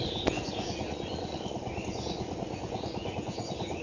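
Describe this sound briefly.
An engine running steadily with a fast, even chugging pulse.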